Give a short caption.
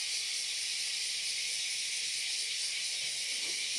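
A steady high-pitched hiss that holds level throughout, with no jet engine sound standing out.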